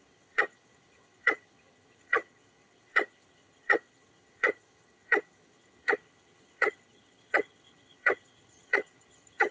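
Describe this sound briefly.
Watercock calling.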